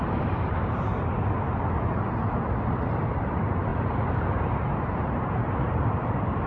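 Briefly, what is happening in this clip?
Steady wash of distant freeway traffic, an even tyre-and-engine noise with no single vehicle standing out.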